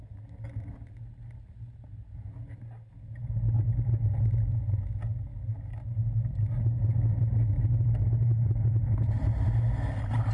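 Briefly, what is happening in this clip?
Low, steady rumble of a bicycle being ridden on wet city streets, heard through a handlebar-mounted camera: wind and road vibration on the mount.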